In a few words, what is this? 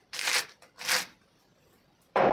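food preparation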